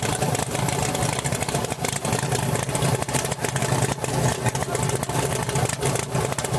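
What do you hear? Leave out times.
A turbocharged pickup truck engine idling loud and lumpy with its bay open.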